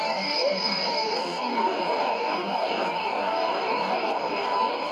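Shortwave AM reception on a Sony ICF-2001D receiver: a weak broadcast on 6005 kHz, its programme faint under steady static hiss. A thin high whistle sounds through the first second and a half.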